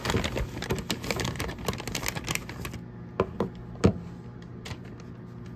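A resealable Mylar foil bag being pulled open by hand, its foil crinkling and zip top crackling in a rapid run of clicks for about three seconds. This is followed by a few separate light knocks as a cell phone is taken out and set down on a wooden tabletop.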